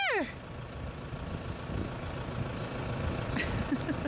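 Steady low engine hum running in the background, with a few faint clicks near the end.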